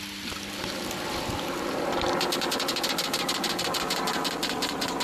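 Small engine running with a fast, even ticking and a steady tone, coming in about two seconds in.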